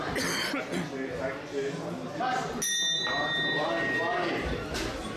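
A ring bell struck once about halfway through, a single ringing tone that fades over a second or so, signalling the start of the round. Voices shout from around the ring throughout.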